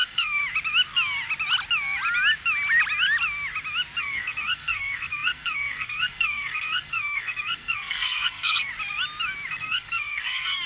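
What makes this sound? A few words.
godwit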